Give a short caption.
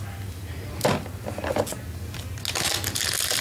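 Trading card pack wrapper being handled and torn open, with scattered small clicks and rustles.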